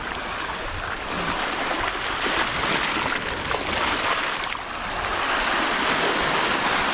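Small sea waves washing over a pebble beach, the surf rising and easing in slow surges.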